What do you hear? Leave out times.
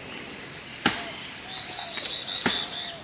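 Insects droning steadily at a high pitch.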